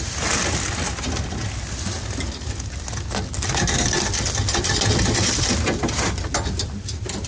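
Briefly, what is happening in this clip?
Rabbits crunching a raw carrot: quick, irregular crisp bites and chewing.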